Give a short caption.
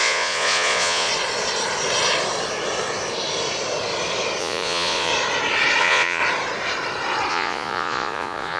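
Turbine jet engine of a radio-controlled F-4 Phantom model in flight, a steady rushing whine that swells and fades as the jet makes passes.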